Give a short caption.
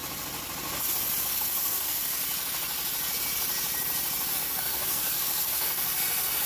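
Homemade bandsaw mill running steadily, its blade ripping teak lengthwise.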